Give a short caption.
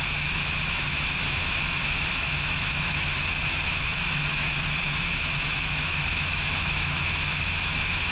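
Engine and propeller of a single-engine light aircraft running steadily in flight, heard from a camera mounted on the airframe.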